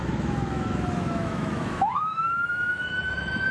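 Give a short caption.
Emergency-vehicle siren wailing.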